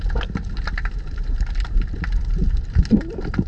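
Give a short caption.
Underwater sound of a speargun dive: a steady crackle of many small clicks over water hiss.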